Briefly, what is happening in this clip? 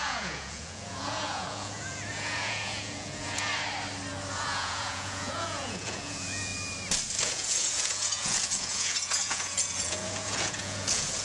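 Tracked excavator's diesel engine running steadily while its demolition grab tears into a timber-clad building.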